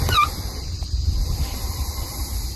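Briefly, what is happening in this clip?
Low rumbling and irregular knocks of handling on a fishing kayak as a small traíra is lowered by hand into the water for release.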